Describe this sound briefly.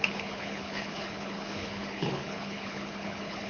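Steady mechanical hum of a running fan-type appliance.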